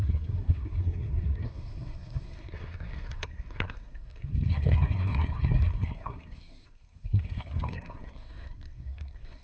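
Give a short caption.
Scuba diver breathing through a regulator underwater.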